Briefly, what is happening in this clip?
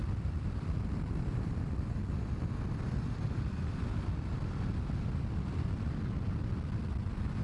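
Steady wind rush over a helmet-mounted action camera on a motorcycle riding at road speed, with the engine running beneath it.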